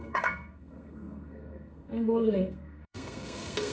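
A brief clatter about half a second in, then, after a cut near the end, meat for kacchi biryani sizzling as it is stirred in an aluminium pot, a steady hiss with small crackles.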